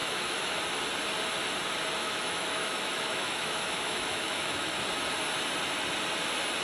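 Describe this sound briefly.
A turbine running steadily at constant speed: an even rush of air with a high, unchanging whine made of several tones.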